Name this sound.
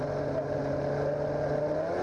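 snowmobile engine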